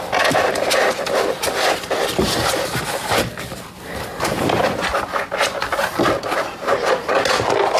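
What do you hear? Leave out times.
Paper and plastic rustling as a rolled diamond-painting canvas with its printed cover sheet is unrolled and pressed flat by hand. Irregular rustles and scrapes of palms rubbing over the sheet.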